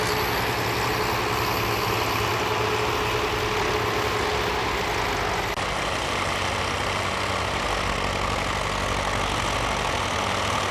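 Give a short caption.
County 1884 four-wheel-drive tractor's diesel engine running steadily under load while pulling a plough through stubble.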